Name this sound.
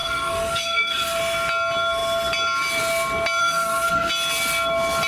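steam locomotive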